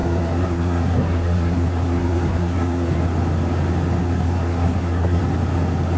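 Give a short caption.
Inside the cabin of a Cessna 208B Grand Caravan in level cruise: the single PT6A turboprop and its propeller make a strong, steady low hum, with a constant rush of engine and airflow noise over it.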